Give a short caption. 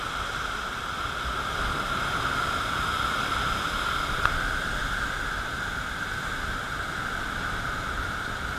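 Small quadcopter drone's motors and propellers humming steadily at a constant pitch, over the rush of surf churning among rocks.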